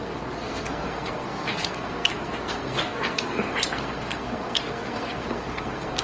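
Close-up eating sounds of a man chewing grilled chicken and picking at it with his fingers: faint, irregular small wet clicks and smacks, a few a second, with one sharper click about two seconds in.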